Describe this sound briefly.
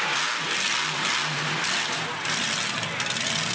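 Two-wheel-drive pulling truck's engine at full throttle under load.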